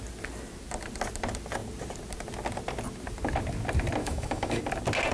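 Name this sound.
wire harness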